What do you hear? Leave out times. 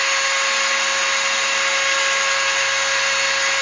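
Dremel rotary tool with a metal cut-off wheel grinding a metal bar in short passes: a hissing grind that stops and starts over a high motor whine, which wavers and sags under load.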